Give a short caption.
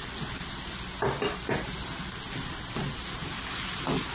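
Grated carrot, onion and leek sizzling as they are stir-fried in a wok, with a wooden spoon knocking and scraping against the pan at irregular moments.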